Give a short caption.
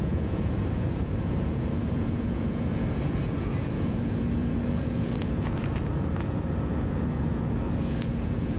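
Steady engine and airflow noise heard inside the cabin of an Airbus A320-200 in flight, with its CFM56-5B turbofans running and a constant low hum.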